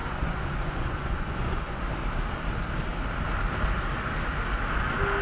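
Steady road and wind noise of a car cruising at highway speed, a continuous rumble heaviest in the low end. Just before the end a steady pitched tone begins over it.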